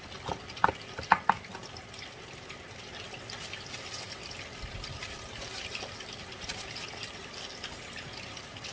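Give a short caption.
Chef's knife chopping garlic cloves on a wooden cutting board.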